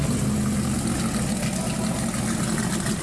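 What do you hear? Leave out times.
A custom Chevy II Nova's engine running at a steady idle.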